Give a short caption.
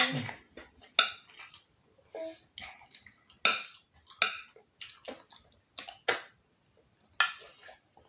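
A metal spoon clinking and scraping against a glass baking dish of rice, in many short sharp clicks.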